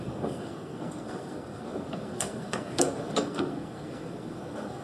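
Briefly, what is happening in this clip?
Click-type torque wrench with a 22 mm socket being worked on a small engine's flywheel nut: scattered clicks and clunks of the ratchet and metal-on-metal handling.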